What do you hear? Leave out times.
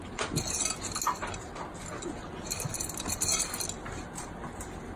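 Schnauzer eating dry kibble from a metal bowl: irregular clinks and rattles of kibble and teeth against the bowl.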